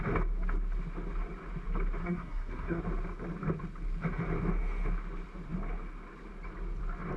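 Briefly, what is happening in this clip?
Water rushing and splashing along the hull of a 12-foot Cherub skiff sailing fast downwind, surging and easing as the boat moves through the chop.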